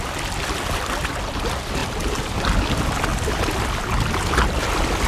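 Small sea waves washing steadily against shore rocks, with wind rumbling on the microphone.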